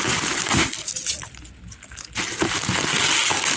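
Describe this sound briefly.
Plastic bubble-wrap packaging crinkling and rustling as it is handled and unwrapped, with a couple of brief pauses.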